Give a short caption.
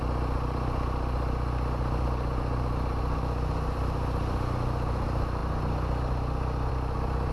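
A BMW motorcycle's engine running steadily while being ridden, heard from the rider's position: a constant low engine drone at an even level.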